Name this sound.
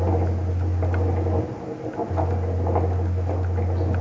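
hum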